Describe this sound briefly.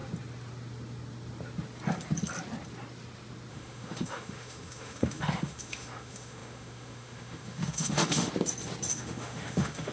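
Two dogs playing chase.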